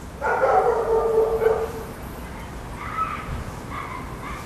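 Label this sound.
animal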